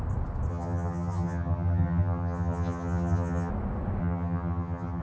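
Outdoor ambience: a steady low rumble with two runs of rapid, high-pitched chirping, about eight chirps a second. A single dull thump comes about one and a half seconds in.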